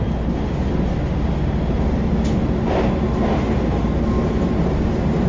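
Running noise inside a Taiwan Railway EMU700 electric multiple unit at speed: a steady rumble of wheels on rail, with a few sharp clacks around the middle.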